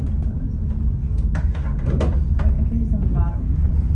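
Steady low rumble inside a Portland Aerial Tram cabin as it runs along its cables, with a few sharp clicks.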